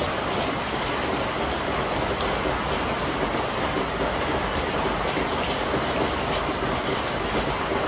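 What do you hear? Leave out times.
Steady monsoon rain falling on banana leaves and the ground around, an even wash of rain noise with scattered individual drop hits.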